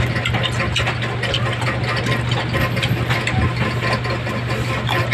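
Mouth noises of biting into and chewing grapes: scattered short clicks and smacks. A steady low hum runs underneath throughout.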